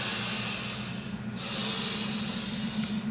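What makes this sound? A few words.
breathing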